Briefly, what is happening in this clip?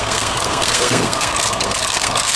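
Plastic instant-ramen packets being handled and torn open.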